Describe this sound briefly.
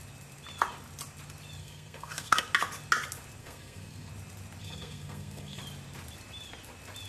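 A metal spoon scraping and clinking against a glass jar and an aluminium pot as thick paste is spooned out, with scattered sharp knocks.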